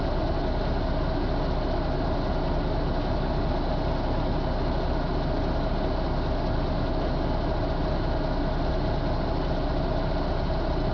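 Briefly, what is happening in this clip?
2017 International N13 inline-six diesel engine idling steadily, heard close up in its open engine bay.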